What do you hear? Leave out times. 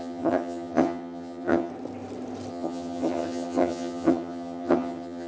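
Wooden spatula scraping and knocking against a nonstick frying pan, stir-frying flaked dried fish and green chilies, with irregular knocks over a steady sizzle.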